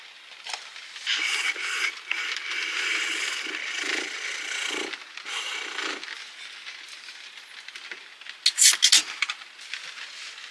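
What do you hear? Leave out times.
Rain pattering on a small camper shell.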